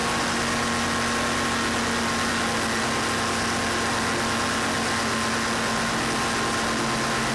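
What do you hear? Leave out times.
Rotax 503 air-cooled twin-cylinder two-stroke engine of a Challenger 2 ultralight running steadily at low throttle with its propeller turning, shortly after a cold start on full choke. It holds an even drone throughout.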